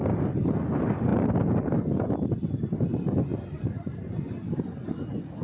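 Loud, fluctuating rumble of wind buffeting an outdoor microphone, with indistinct voices underneath.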